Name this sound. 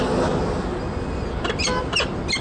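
falcon chick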